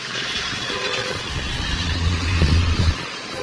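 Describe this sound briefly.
An approaching diesel train.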